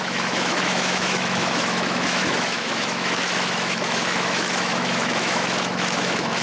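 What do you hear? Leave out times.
Wind rushing across the microphone over the steady low hum of a boat motor.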